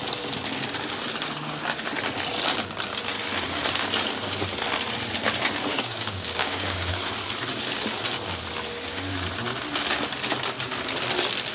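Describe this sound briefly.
Upright vacuum cleaner running over carpet, with small crunchy debris rattling and clicking in quick, irregular ticks as the brushroll sweeps it up.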